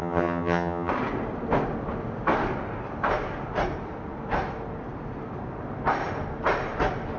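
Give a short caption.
Škoda 15T tram's wheels clattering over a Californian surface switch, a portable crossover laid on top of the track: a long, irregular run of sharp knocks and clanks as the wheelsets roll across the joints.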